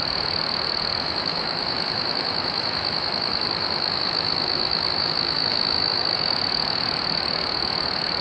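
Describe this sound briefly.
Steady, unbroken high-pitched insect chorus, crickets trilling in the cool morning.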